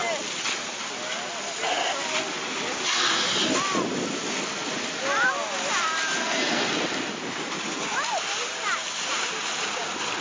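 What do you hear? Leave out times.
Water jets from fire hose nozzles splashing down onto the harbour surface, a steady hiss of falling spray.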